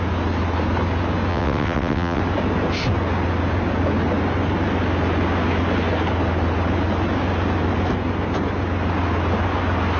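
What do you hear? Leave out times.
Steady road traffic noise with a low hum.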